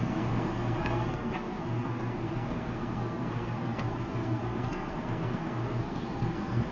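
A steady low mechanical hum, with a few faint light clicks over it.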